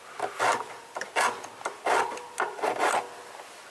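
A small metal part from a plug is scraped in about six short, rasping strokes that stop after about three seconds. This is a scratch check to see whether a coated piece is brass or steel.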